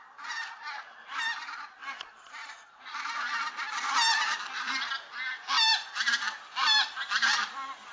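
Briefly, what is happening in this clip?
A flock of bean geese calling.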